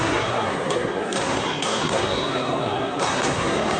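Badminton rackets striking a shuttlecock in a rally, a few sharp hits about a second apart, with echoing hall chatter and noise from neighbouring courts underneath.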